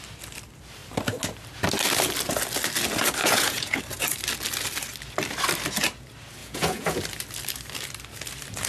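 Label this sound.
card pack wrapper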